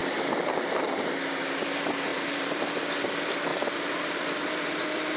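UTV engine running steadily under way across a field, with scattered short knocks and rattles, most about half a second in.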